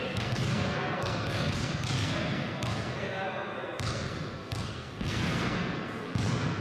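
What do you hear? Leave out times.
A basketball being dribbled and bounced on a hard gym floor, with repeated thuds through the whole stretch, mixed with players' voices calling out during play.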